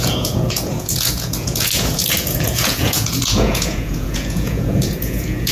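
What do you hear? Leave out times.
Foil wrapper of a Pokémon booster pack crinkling as a small child's hands squeeze and tug at it, trying to tear it open, with a scatter of small crackles.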